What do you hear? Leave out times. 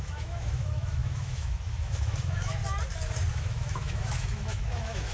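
Open-air market ambience: scattered voices of vendors and shoppers talking over a steady low rumble.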